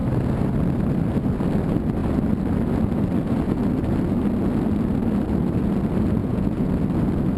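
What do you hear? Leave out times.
Car driving along at steady speed: a continuous low rumble of engine, tyre and road noise mixed with wind on the microphone.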